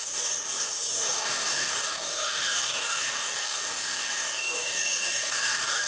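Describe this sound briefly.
Bandsaw cutting a thick wooden blank along a curve: a steady sawing noise with a thin high whine from the running blade, easing briefly a few times as the work is turned.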